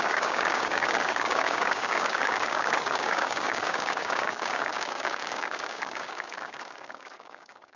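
Audience applauding, a dense patter of many hands clapping that gradually dies away over the last few seconds.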